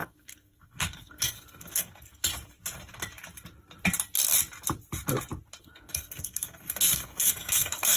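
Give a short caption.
Small metal hardware and a steel bicycle fender handled on a workbench while a washer and tail light are fitted: quick runs of clicks, taps and rattles.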